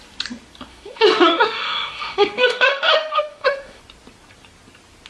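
A woman laughing, a run of short bursts between about one and three and a half seconds in.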